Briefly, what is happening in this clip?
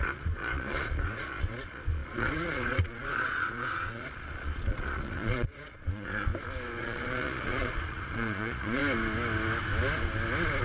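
KTM 200 XC-W two-stroke dirt bike engine, heard from the rider's helmet, revving up and down repeatedly as it is ridden hard along a rough trail, with short knocks and clatter from bumps.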